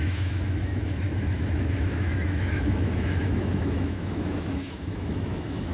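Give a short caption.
Nathan K5LA five-chime air horn on a GE P42DC locomotive sounding several blasts.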